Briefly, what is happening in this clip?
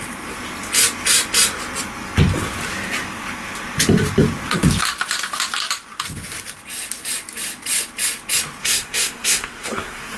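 Rocker Guard rubberized coating sprayed onto roof-line rivets.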